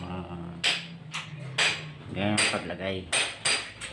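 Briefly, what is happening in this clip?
Hammer blows at an irregular pace, about a dozen sharp strikes.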